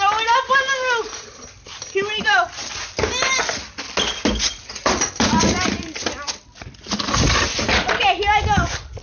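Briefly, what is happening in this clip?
High-pitched wordless voices, several drawn-out squeals or calls that rise and fall.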